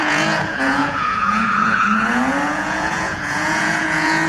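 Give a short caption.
Rally cars drifting. A BMW E30 M3's engine revs up and down over and over under throttle, with tyre squeal.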